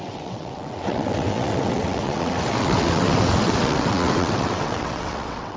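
Sea surf breaking on a pebble beach: a wave comes in about a second in, is loudest midway, then washes back and fades.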